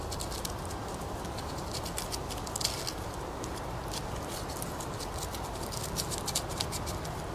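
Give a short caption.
Knife blade scraping birch bark into fine tinder scrapings: a quick, irregular run of short dry scratches over a steady low rumble of wind.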